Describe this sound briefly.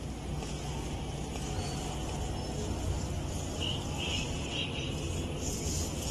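Rural outdoor background.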